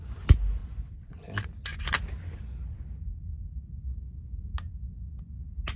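Unloaded Walther Q4 SF pistol being dry-fired: a sharp click as the trigger breaks about half a second in, then a quick cluster of lighter clicks and two more single clicks near the end as the trigger and action are worked and the trigger resets.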